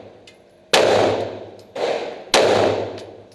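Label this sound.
pistol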